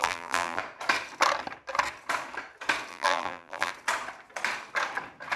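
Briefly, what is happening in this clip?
Wooden fly-shuttle handloom being worked.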